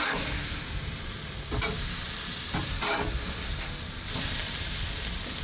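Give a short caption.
Beef-and-pork burger patties sizzling on a hot grill grate, with short scrapes and metal clinks from a spatula as they are flipped and moved.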